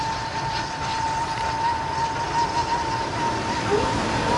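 GWR 1400-class 0-4-2 tank engine 1450 and its train running on the line: a low rumble with one thin, steady, slightly wavering high tone held the whole time.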